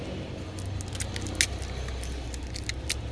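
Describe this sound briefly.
Scattered light clicks and taps of a motorcycle piston pin and its packing being handled.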